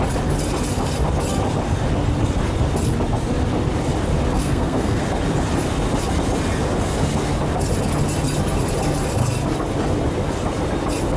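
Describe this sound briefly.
Durango & Silverton narrow-gauge train rolling steadily along the rails, a continuous rumble of wheels and cars.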